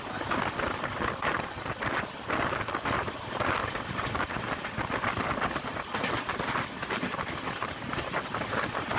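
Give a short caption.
A moving train heard from on board: steady rushing wheel-on-rail noise with constant irregular rattling clicks, and wind on the microphone.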